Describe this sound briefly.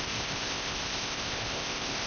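Steady, loud static-like hiss, strongest in the treble, with no engine note, voice or other event.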